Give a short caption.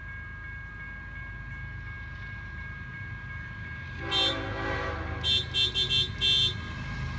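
Union Pacific coal train approaching a grade crossing: a low rumble growing louder under the steady ring of the crossing bell.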